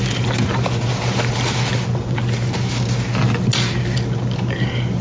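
A fork picking and pulling meat from a roasted turkey leg: soft, scattered scrapes and squishy ticks, with one sharp click about three and a half seconds in, over a faint steady low hum.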